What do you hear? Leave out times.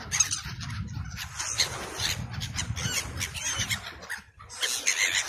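A flock of gulls calling, many short harsh cries overlapping one another, with a low rumble underneath.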